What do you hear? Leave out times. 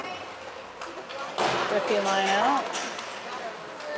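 Ice hockey rink sounds: spectators talking and calling out, with scattered sharp knocks and clacks of sticks, puck and boards.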